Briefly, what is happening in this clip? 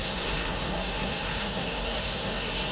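Bandsaw mill's engine running steadily under load as the band blade cuts lengthwise through a willow log.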